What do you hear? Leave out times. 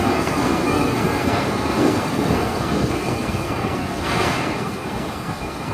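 Steam locomotive 3016 and its train rolling past along the platform and drawing away, the rumble of the wheels fading steadily.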